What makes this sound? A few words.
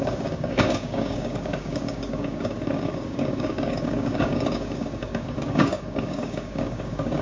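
coffee maker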